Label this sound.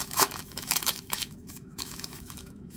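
foil wrapper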